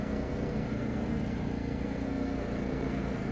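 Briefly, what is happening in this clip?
CFMoto 500A ATV's single-cylinder engine running under the rider, its pitch repeatedly rising and falling as the throttle is opened and eased.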